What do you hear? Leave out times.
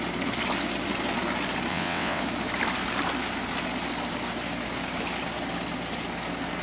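Motorboat engine running at low speed with a steady hum, under a wash of water noise, as the boat pulls a rider on an inflatable tube.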